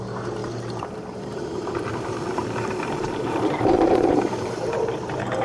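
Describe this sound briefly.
Drip coffee maker brewing: liquid running and bubbling into the glass carafe over a low steady hum.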